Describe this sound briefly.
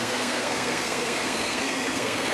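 BNSF freight train passing close by.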